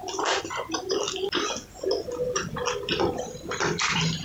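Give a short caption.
Soft, close-miked mouth sounds of someone chewing rice and dal: many small irregular wet clicks and smacks, with fingers squishing rice into dal on a plate.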